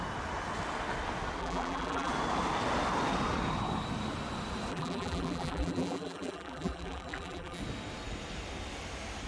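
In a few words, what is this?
freight train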